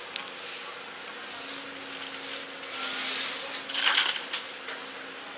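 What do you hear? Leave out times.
Excavator engine running steadily at work.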